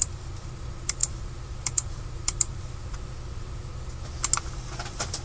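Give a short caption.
Computer keyboard typing: irregular keystrokes and clicks, some in quick runs, over a steady low hum.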